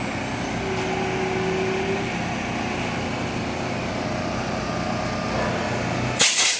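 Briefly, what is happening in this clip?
Nippon Sharyo P865 light rail train rolling slowly past close by: a steady rumble of wheels on rail with a low electric motor hum and some wheel clatter.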